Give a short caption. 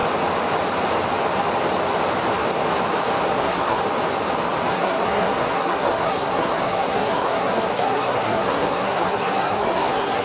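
Steady in-flight cabin noise inside a KC-135R Stratotanker's boom operator station: a constant rush of airflow and jet engine noise, with a faint high steady whine.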